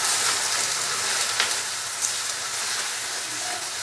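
Chopped onions, tomatoes and green chillies sizzling steadily in hot oil in a kadhai as they are stirred, with a couple of faint scrapes of the stirring utensil against the pan.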